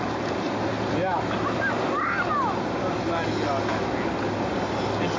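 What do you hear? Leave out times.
Steady rush of a shallow river flowing over rocks, with young children's high-pitched voices and short squeals coming and going over it.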